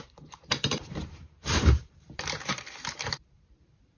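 Handling noise: a run of clicks, scrapes and rustles, with a louder rustle and a dull thud about two seconds in, then quiet for the last second.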